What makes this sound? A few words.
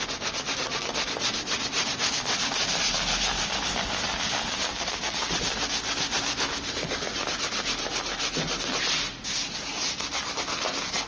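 lathering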